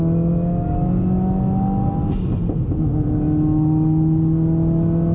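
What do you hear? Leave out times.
Turbocharged Subaru WRX flat-four engine accelerating steadily through the gears. Its note climbs in each gear and drops at three upshifts, each with a brief turbo hiss.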